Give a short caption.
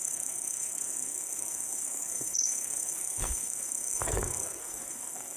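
Steady high-pitched chirring of crickets or other insects in wetland reeds.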